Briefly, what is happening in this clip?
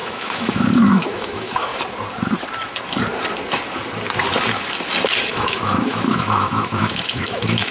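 Mountain gorillas feeding in thick leafy vegetation: leaves rustling and stems cracking and snapping, with occasional low grunts.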